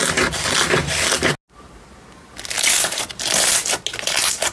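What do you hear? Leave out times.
Slime squeezed and pressed by hand: a rapid run of sharp wet clicks and pops as clear slime is kneaded.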